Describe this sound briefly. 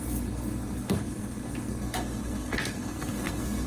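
Ground steak with peppers and onions quietly sizzling and simmering in its juices in a nonstick skillet, over a steady low hum. A few light clicks sound.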